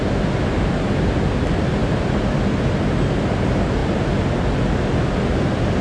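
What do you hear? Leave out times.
Mountain stream rushing over boulders and small cascades: a loud, steady wash of water.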